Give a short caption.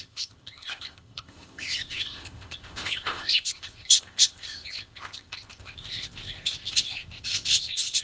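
Caged budgerigars and cockatiels chirping and calling: a steady stream of quick, high chirps that overlap from several birds at once.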